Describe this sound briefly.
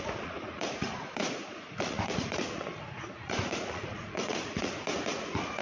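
Aerial fireworks exploding in quick, irregular succession.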